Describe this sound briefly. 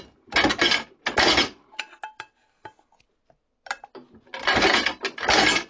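Riveting a handle fitting onto a copper pan on a hand-lever press. Light clicks and clinks of metal parts being set in place come first.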